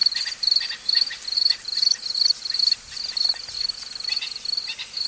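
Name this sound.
insect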